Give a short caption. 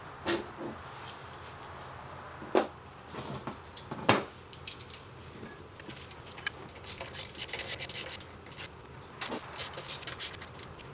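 Plastic cover and housing of a BMW X5 door-mirror motor unit being handled and pried open.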